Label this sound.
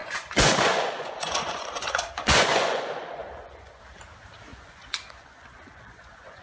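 shotgun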